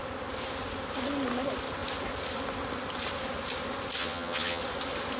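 A swarm of honey bees buzzing, a steady hum, with a brief rise and fall in pitch early on as a bee passes close. A few sharp clicks come about three and a half to four and a half seconds in.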